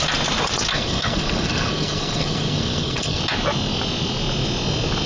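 Small sharp clicks and taps from handling an ice-fishing rod, reel and tackle, a quick cluster at the start and then single clicks every second or two, over a steady low hum and faint high hiss.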